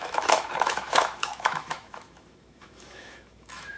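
Hard plastic RC car body shell being handled and fitted down onto its chassis: a quick run of clicks and plastic rattles for about two seconds, then only faint handling.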